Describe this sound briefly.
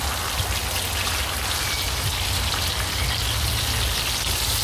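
Pork sirloin steaks brushed with bacon mayonnaise sizzling in a cast-iron skillet, a dense, steady crackle, over a low rumble underneath.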